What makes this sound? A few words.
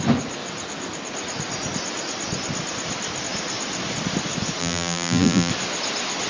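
wind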